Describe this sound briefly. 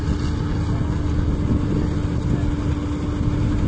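Combine harvester running while it cuts wheat.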